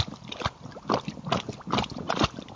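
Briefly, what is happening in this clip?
Rubber boots stepping and sloshing through a shallow puddle of liquid mud, each step a wet splash or squelch at an uneven pace.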